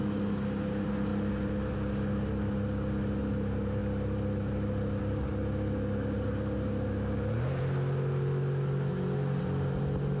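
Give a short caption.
Motorboat engine running at speed while towing, over the rush of the churning wake and wind.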